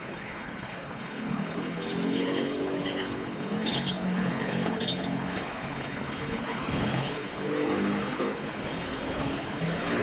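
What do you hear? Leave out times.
Road traffic passing close by: several vehicle engines, including a jeepney's, rise and fall in pitch as they go past.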